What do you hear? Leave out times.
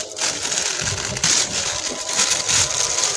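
Plastic packet crinkling and rustling as it is handled and a white powder is shaken out of it over boiled potato cubes in a glass bowl, with scattered small clicks and a couple of sharper clicks.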